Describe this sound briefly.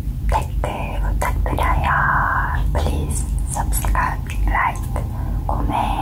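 A woman whispering softly into the microphone in short phrases, with small clicks between them.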